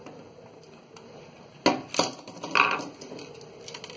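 Sharp plastic clicks and a crackle, about two seconds in and a few more near the end, as a Logitech wireless mouse's plastic shell is pried apart by hand and its halves come free.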